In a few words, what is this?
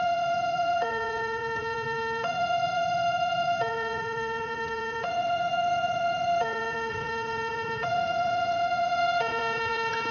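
crossing alarm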